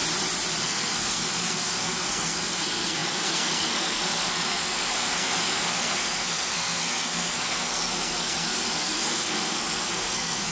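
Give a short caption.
A rug-cleaning machine running steadily, a constant motor noise with a hiss.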